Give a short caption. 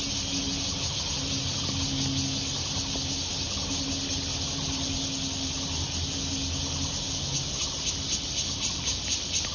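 Insects chirring in a steady chorus: a high-pitched, fast pulsing that never stops.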